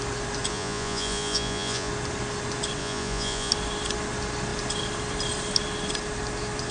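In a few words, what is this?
hard disk drive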